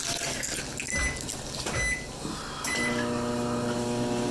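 Microwave oven being started: three short keypad beeps about a second apart, then the oven begins running with a steady hum about three seconds in.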